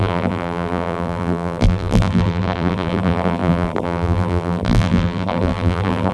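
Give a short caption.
Aerial firework shells bursting overhead.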